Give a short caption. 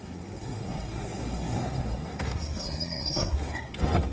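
Front-loading garbage truck's diesel engine idling steadily.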